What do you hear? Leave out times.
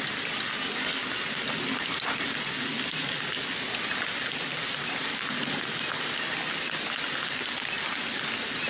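Light rain falling: a steady hiss with scattered, irregular drop ticks.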